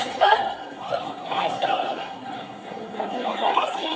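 Several people's voices talking over one another, with one short, sharp hit right at the start.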